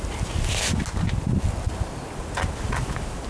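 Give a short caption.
A few sharp metallic clicks and taps as a steel crank extractor is threaded by hand into a unicycle's ISIS splined crank and a spanner is brought to it, over a low rumble.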